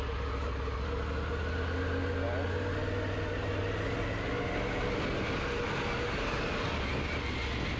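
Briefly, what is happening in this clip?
Triumph Tiger 900 GT's three-cylinder engine running under way, its note rising and falling slowly with the throttle over a heavy, steady low rumble.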